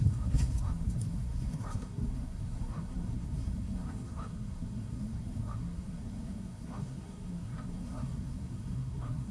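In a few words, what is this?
goose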